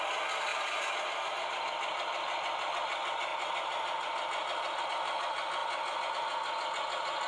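Sound-decoder diesel switcher engine sound from a Loksound 5 decoder, playing through the small speaker in an HO-scale SW7 model locomotive as it moves at low throttle. It runs steadily, thin in the bass, as a tiny speaker gives it.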